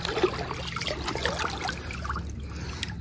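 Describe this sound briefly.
Shallow muddy water trickling and sloshing as bare hands and feet work through it.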